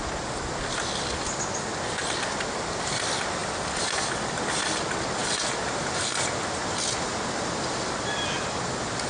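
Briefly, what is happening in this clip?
Fiberglass measuring tape being pulled off its open reel and laid out on the ground.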